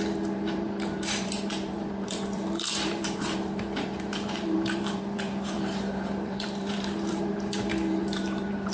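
Close-up eating sounds: chewing and moist mouth noises as chapati and sabzi are eaten by hand, with scattered small clicks of fingers and food against a steel plate. A sharper click about three seconds in is the loudest. A steady low hum runs underneath.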